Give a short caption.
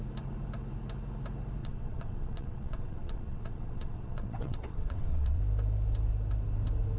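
Car engine running steadily, heard from inside the cabin.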